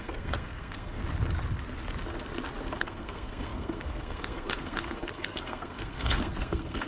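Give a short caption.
Mountain bike riding over a rough dirt track: tyres crackling over gravel and sticks and the bike rattling in many irregular sharp clicks, over a low rumble of wind on the microphone.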